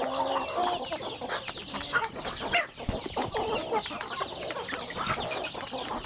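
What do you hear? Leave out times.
Flock of chickens calling continuously: a dense chorus of high, rapid peeping over lower clucks, with a few sharp clicks.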